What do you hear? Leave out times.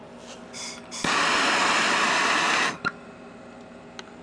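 Handheld gas torch fired in repeated bursts of hissing flame while heating solder onto a flex-drive cable fitting.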